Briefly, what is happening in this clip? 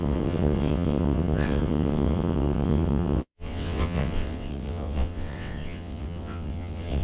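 Steady wind rumble on the microphone, with a few faint clicks.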